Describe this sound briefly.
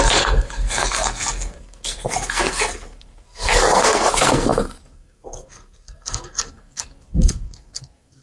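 A stiff kraft-paper pouch of cactus and succulent substrate crinkling and rustling as the gritty mix is poured from it into a small plastic pot.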